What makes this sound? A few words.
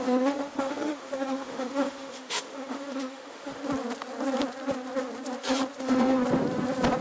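honeybees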